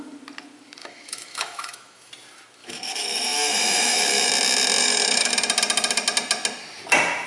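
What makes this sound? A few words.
power tool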